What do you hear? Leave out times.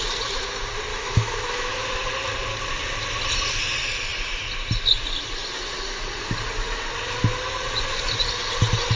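Electric indoor go-kart driven round the track: the motor's whine rises and falls again and again with speed.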